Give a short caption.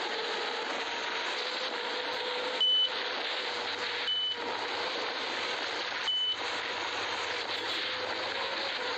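Mini drone's motors and propellers running steadily in low flight: an even hiss with a steady hum.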